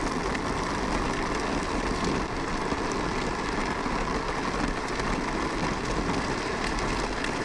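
Steady rush of wind over the microphone and bicycle tyres rolling on asphalt as the bike is pulled along at speed by a running dog.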